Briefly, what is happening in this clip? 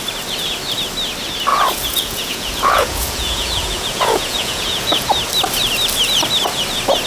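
A brood of chicks peeping continuously in quick high notes, with a hen clucking now and then.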